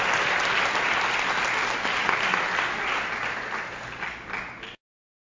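Audience applauding, the clapping fading slightly and then cutting off abruptly about four and a half seconds in.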